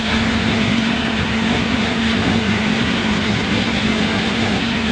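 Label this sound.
aircraft engine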